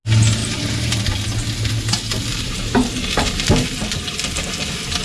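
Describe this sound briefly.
Jerk chicken sizzling on a charcoal-fired drum grill: a steady sizzle with small crackles.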